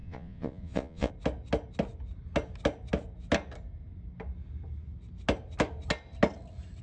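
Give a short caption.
Hammer striking a metal drift to drive the rear axle out of a 1968 Honda CT90's swingarm.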